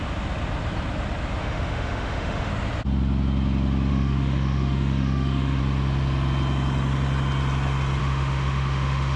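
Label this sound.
fire engine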